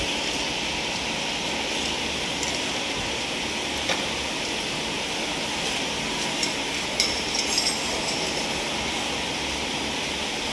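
Steady machine-shop background noise, with a few light metallic clinks as small metal fittings under a can seamer's tooling plate are handled.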